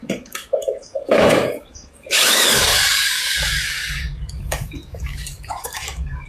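Cordless drill run in one short burst about two and a half seconds in, its motor spinning up with a rising whine, driving a screw to fix a door-closer body to an aluminium door frame. A couple of short knocks come before it.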